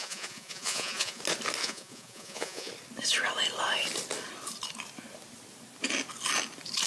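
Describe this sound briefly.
A crinkly plastic snack bag of puffed veggie chips is torn open and crumpled in the hands.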